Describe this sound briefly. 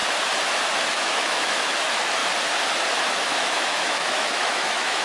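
A rocky mountain stream pouring over small cascades and rapids: a steady, unbroken rush of white water.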